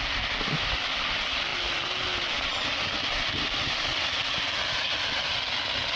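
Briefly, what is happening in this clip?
Chicken pieces and fried rice sizzling steadily on a flat pan over a campfire while a spatula stirs them, with a few faint clicks.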